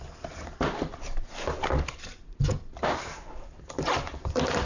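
Hands handling small cardboard trading-card boxes on a tabletop: an irregular run of knocks, scrapes and rustles, loudest near the end as a blade slits a box's seal.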